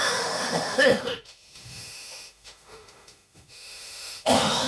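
A man coughing hard in two bouts. The first lasts about a second and a half at the start, and the second begins about four and a half seconds in, with quieter breathing between.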